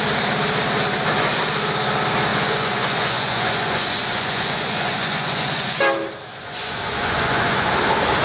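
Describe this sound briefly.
CSX freight train led by an EMD SD70MAC and a GE AC44CW diesel-electric locomotive, approaching and passing below. The engine drone grows steadily louder.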